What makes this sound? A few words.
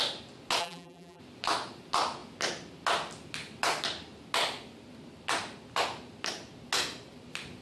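hand clapping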